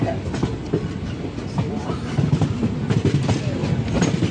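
Passenger train coach running, its wheels clacking and rattling over a steady rumble.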